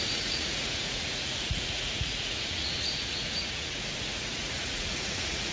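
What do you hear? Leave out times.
Forest ambience: a steady high hiss, like rain on leaves.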